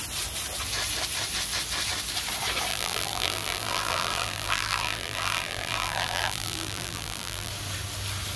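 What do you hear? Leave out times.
Pressure-washer jet hissing steadily as it sprays the steel frame of a railroad tie remover, with a low steady hum underneath.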